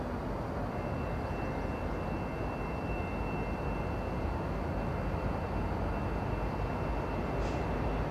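Two diesel locomotives of an approaching freight train: a steady low rumble that grows slightly louder, with a thin steady high whine from about a second in.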